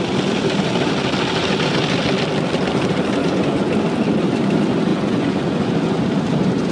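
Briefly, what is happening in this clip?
Automatic car wash drying blowers running over the car, heard from inside the cabin as a loud, steady rushing drone that blows the water off the windshield.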